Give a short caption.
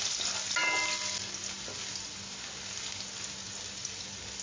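Minced garlic sizzling in hot cooking oil in a nonstick wok as a wooden spatula stirs it.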